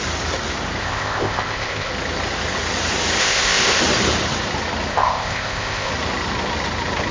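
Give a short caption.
Diesel engine of heavy earthmoving machinery running steadily.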